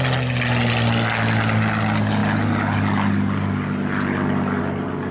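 P-51D Mustang's Packard Merlin V12 engine running as the fighter flies overhead. Its note slowly slides lower and fades a little toward the end as it moves away.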